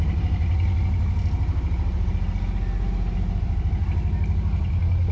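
Off-road 4x4's engine running steadily at low revs, a deep even throb with no revving.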